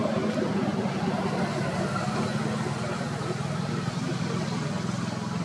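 A steady, even engine hum, like a motor vehicle idling, under constant background noise.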